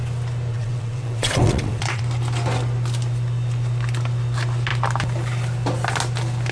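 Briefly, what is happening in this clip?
Vacuum-sealed plastic bags of raw pork handled in a stainless steel tray: plastic rustling and crinkling.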